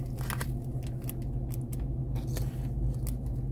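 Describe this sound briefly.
Crunching and crinkling as a plastic spoon digs into an open bag of chips loaded with cheese sauce and salsa: irregular sharp crunches over a steady low hum.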